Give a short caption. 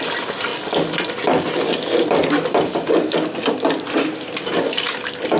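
A wooden spoon stirring a thin almond-milk and flour sauce in a stainless steel pot. It makes irregular wet scrapes and clicks against the sides and bottom of the pot.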